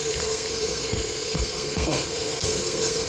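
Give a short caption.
Soil and leaf litter being scraped and handled while a plant is set into the ground, a low crackly rustling with a few soft knocks.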